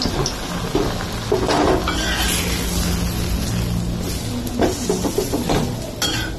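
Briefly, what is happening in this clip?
Butter sizzling on a hot tawa as burger buns toast, with scattered clacks and scrapes of hands and a metal spatula against the griddle.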